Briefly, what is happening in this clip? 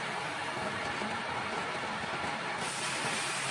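Electric motor of a homemade wood lathe running steadily, spinning a wooden blank.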